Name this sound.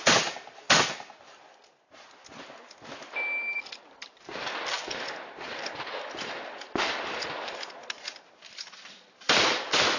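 shotgun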